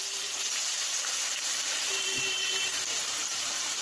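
Freshly added diced potatoes frying in hot mustard oil in a kadai, a steady sizzle.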